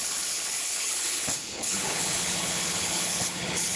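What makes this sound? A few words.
spray gun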